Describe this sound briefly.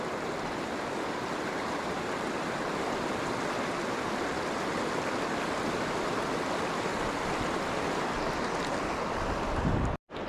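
Steady rush of river rapids and fast current.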